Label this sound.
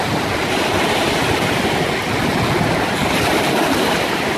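lake waves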